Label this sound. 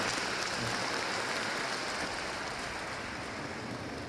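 audience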